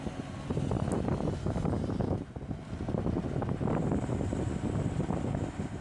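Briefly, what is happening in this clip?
Komatsu PC250LC excavator's six-cylinder diesel engine running steadily; the engine is listed as having a blown head gasket.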